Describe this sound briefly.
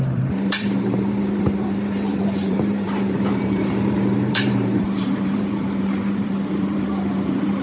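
Screwdriver work on the switch terminals of an old angle grinder.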